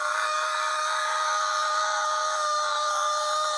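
A man's loud, long scream, held on one steady pitch without a break.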